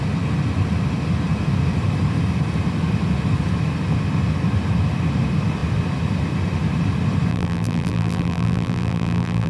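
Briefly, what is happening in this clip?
Steady low rumble of an Airbus A320 waiting at the runway holding point, heard from inside the cockpit: idling jet engines and the cockpit's air-conditioning noise.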